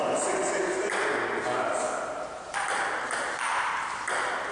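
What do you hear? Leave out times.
Table tennis rallies: a celluloid ball clicking off rubber paddles and the table tops in quick, irregular succession.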